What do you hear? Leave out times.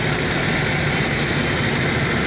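Idling diesel engines of fire trucks, a steady hum mixed with road traffic noise.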